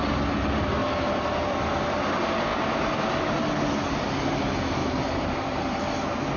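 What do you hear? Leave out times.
Hitachi Zaxis 350 LCN crawler excavator working: its diesel engine runs steadily, with the pitch shifting a little under hydraulic load, as it digs soil and swings the bucket.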